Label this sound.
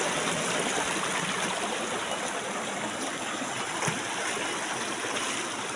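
stream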